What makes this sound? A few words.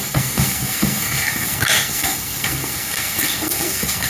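cat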